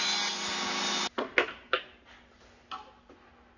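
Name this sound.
table saw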